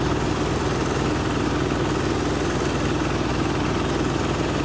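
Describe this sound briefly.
Quick H-140R mini rice combine harvester running steadily while it cuts and threshes standing rice, its engine and threshing gear making a continuous even drone.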